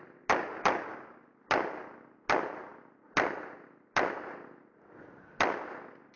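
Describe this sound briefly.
A string of about a dozen pistol shots fired at an irregular pace, some in quick pairs, each shot with an echoing tail.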